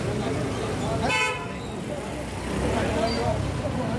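A vehicle horn toots once, briefly, about a second in, over street noise with engine rumble and voices.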